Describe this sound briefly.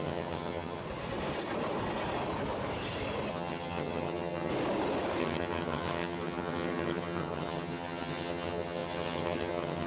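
Freight train cars, coil steel cars and tank cars, rolling steadily past close by: a continuous loud rumble with rhythmic clickety-clack of wheels over the rail joints, and a few brief high squeals from the wheels.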